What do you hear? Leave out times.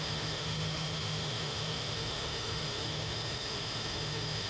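UDI Falcon quadcopter's motors and propellers whining steadily, loud and close through the drone's own onboard camera microphone.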